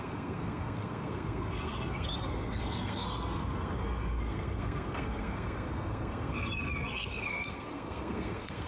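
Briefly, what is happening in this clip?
City ambience: a steady low rumble of traffic.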